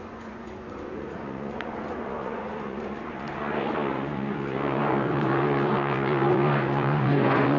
Sound effects > Other mechanisms, engines, machines
Piper Malibu Matrix (XB-MWO), Flyby.
Piper Malibu Matrix (XB-MWO) flyby, 150Mts close, last 2.77 miles for land procedure. Recorded with SONY IC Recorder. Mod. ICD-UX560F
plane, flight, airplane, aircraft